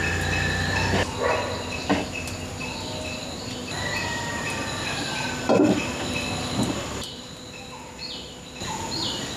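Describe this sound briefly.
Birds chirping and a steady high insect drone, with a few sharp knocks and scrapes of a scoop against a clay pot as flour is measured out.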